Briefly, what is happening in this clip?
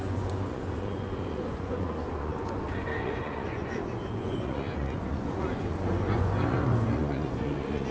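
Crowd of people on a city street, voices mixed with the steady noise of car traffic.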